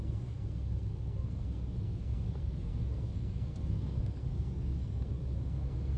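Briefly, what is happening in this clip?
Steady low rumble of a car's engine and tyres heard from inside the cabin, driving on a wet road, with a few faint clicks.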